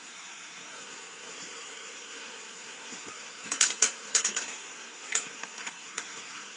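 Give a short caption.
Scattered metal clinks and knocks from a homemade steel exhaust pipe being handled and offered up to a Honda motorcycle's engine.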